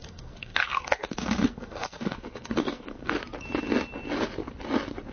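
Irregular crunching and crackling, a quick uneven run of crisp snaps and rustles.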